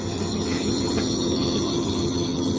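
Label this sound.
nebulizer compressor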